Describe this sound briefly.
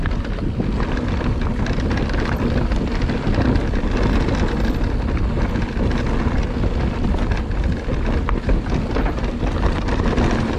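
Wind on the microphone and the rattle of a Scor 4060 Z ST electric mountain bike running over rough dirt singletrack: tyre roar with a dense stream of small knocks and clatters from the bike, steady throughout.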